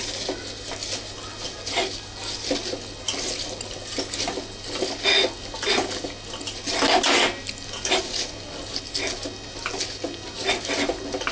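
A hand kneading and squeezing wet, cut water lily stems in a steel bowl: irregular squelching and rustling of the stems against each other and the bowl, with one louder burst about seven seconds in.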